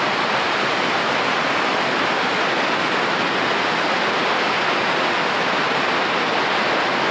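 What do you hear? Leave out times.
Steady rush of water, an even hiss-like roar that holds at one level throughout.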